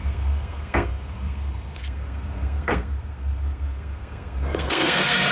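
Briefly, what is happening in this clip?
Tap water running into a metal pot of pressure-cooked freshwater snails, with the shells clicking and clinking as hands stir and rinse them.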